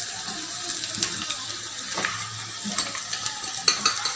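Onions and mashed potato frying in a metal pan with a low, steady sizzle while a spoon scrapes chilli powder and turmeric out of a glass bowl into it. A few sharp taps of the spoon come near the end.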